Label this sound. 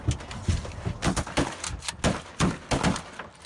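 shotgun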